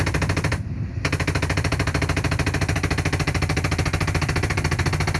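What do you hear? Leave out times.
A door-mounted PKM 7.62 mm machine gun firing from inside a Mi-171Š helicopter.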